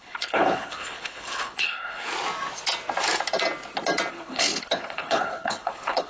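Hand ratchet clicking in short, irregular runs as the driveshaft flange bolts are worked loose, with one sharper metallic click about one and a half seconds in.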